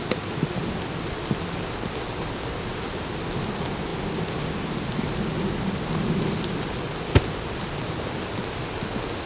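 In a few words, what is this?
rain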